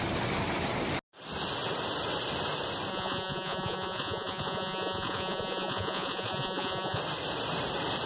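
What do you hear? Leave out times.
Heavy rain mixed with hail pouring down in a steady, dense hiss.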